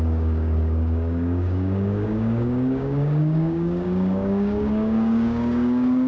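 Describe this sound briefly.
BMW S54 3.2-litre straight-six engine being run on a rolling-road dyno.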